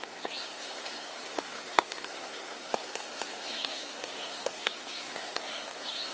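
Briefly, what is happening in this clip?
Rain falling on river water: a steady hiss broken by frequent sharp ticks of single drops.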